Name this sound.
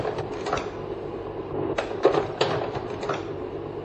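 clicks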